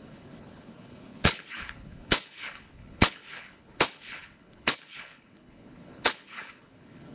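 Six shots from a Ruger 10/22 .22 rimfire semi-automatic rifle, fired in quick succession roughly a second apart. Each sharp crack is followed by a short fading echo.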